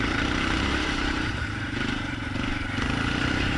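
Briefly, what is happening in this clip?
Yamaha Raptor 250 ATV's single-cylinder four-stroke engine running under changing throttle on a trail.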